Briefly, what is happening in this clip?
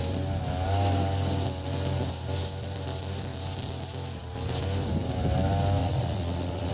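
Ogawa BG330 33cc two-stroke brush cutter running at cutting speed, its 2.4 mm square nylon line whipping through grass with a steady high hiss.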